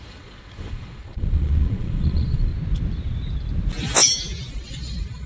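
A driver's metal head striking a golf ball off the tee: one sharp, loud crack about three and a half seconds in, with a brief ringing after it.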